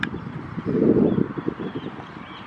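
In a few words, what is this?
rifle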